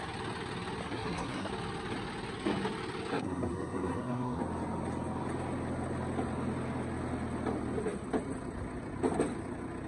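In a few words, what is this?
backhoe loader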